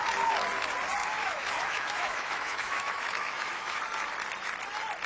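Audience applauding and cheering, with a few rising-and-falling whoops over the clapping, slowly dying down.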